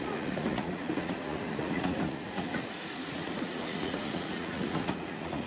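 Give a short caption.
Steam-hauled train of passenger coaches rolling past close by: a steady rumble of wheels on rail, with scattered clicks as the bogies run over the rail joints.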